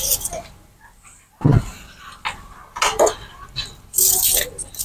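Handling noises from pulling and reading an engine oil dipstick: a sharp knock about one and a half seconds in, a few scattered clicks, and a short rustle near the end.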